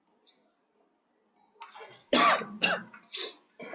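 A person coughing, a short fit of about four coughs in quick succession starting about one and a half seconds in, the first full cough the loudest.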